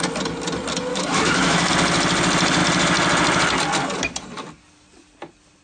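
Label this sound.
sewing machine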